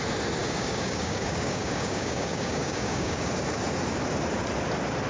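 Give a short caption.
Ocean surf and wind making a steady, even rushing noise, with no distinct breaks or calls standing out.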